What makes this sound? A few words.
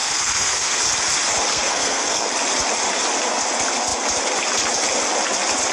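rain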